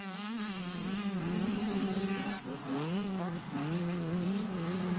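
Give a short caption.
Motocross dirt bike engines revving hard, the pitch climbing and falling as the riders open and close the throttle over jumps and through corners.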